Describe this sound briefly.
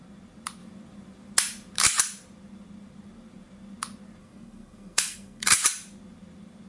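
WE M&P9 gas blowback airsoft pistol worked by hand.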